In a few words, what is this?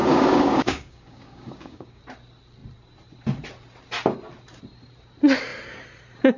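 saw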